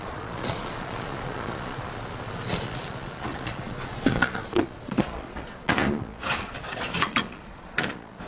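Kitchen work sounds: a steady background hum and rush, with a run of clattering knocks of dishes and utensils between about four and eight seconds in.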